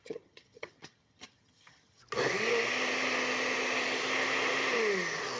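Countertop blender puréeing salsa roja of charred tomatoes, onion, garlic and chipotles: a few light clicks and knocks, then the motor starts suddenly about two seconds in, runs steadily, and winds down with falling pitch near the end.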